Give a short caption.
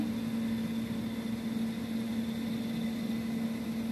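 Steady hum and rush at the gas stove as the wok of noodles cooks down on the flame, the broth boiling off.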